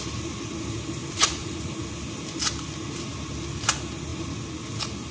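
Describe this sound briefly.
Garlic being peeled with a small knife: dry papery skin crackling and sharp clicks of the blade on the cloves.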